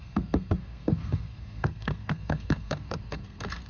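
A long-handled squeegee scraper knocking on the ice-glazed windshield of a car in a quick, irregular run of sharp taps, about four a second. Light tapping like this cracks the ice crust so it comes loose from the glass.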